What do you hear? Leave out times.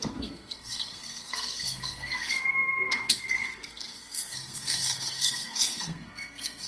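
Wire whisk stirring black grass jelly powder into water in a stainless steel pot, its wires scraping and clinking against the metal sides in quick, irregular strokes as the powder is dissolved before cooking.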